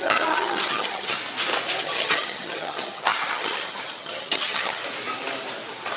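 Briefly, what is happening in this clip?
Badminton doubles rallies: repeated sharp cracks of rackets striking the shuttlecock, among them hard smashes that the uploader likens to a pistol shot, with players' shoes working the court.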